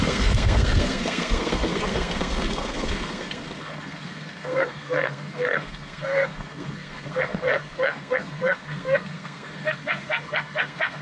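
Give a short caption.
A frog calling.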